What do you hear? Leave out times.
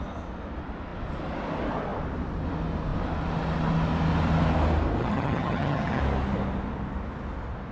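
Road traffic.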